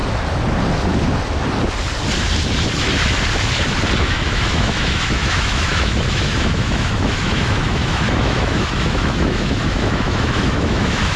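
Strong wind buffeting the microphone, a steady rumbling roar over the rush of water around a sailing boat under way.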